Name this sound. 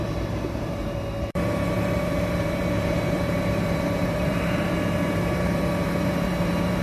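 3D printer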